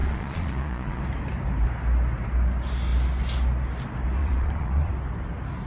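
Street ambience with a low, uneven rumble, as a cardboard parcel is slid out of a parcel-locker compartment with a brief scraping rustle about two and a half seconds in; near the end the locker's metal door is pushed shut with a click.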